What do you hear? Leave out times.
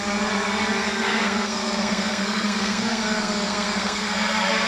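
Hexacopter's six electric motors and propellers whirring steadily in a hover, growing loudest as it comes close.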